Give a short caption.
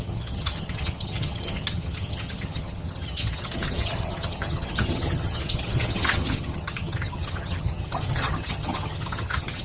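Water poured from a watering can, pattering steadily onto bougainvillea leaves and the potting soil of a freshly repotted bonsai, over a steady low rumble.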